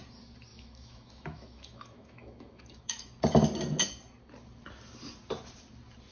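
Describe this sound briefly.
Metal fork and utensils clinking against a ceramic plate and steel pot.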